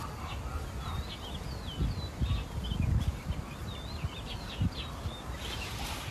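A small bird chirping and whistling in a quick series of short, rising and falling notes, over low, irregular rumbling and thumps of wind and handling on the microphone.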